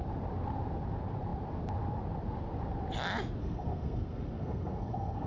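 A steady low rumbling background noise, with one short sharp sound about three seconds in.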